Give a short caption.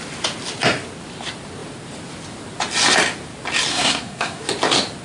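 A dog nosing and scuffing about in a narrow gap behind furniture: scattered short rustles and scrapes.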